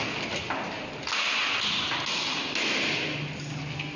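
Several light knocks and taps from hands on an aluminium-framed glass swing door as it is pressed and handled, over a steady low hum.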